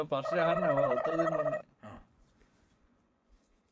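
A person's voice: a loud, drawn-out, wavering vocal sound for about the first two seconds, a brief sound just after, then quiet room tone.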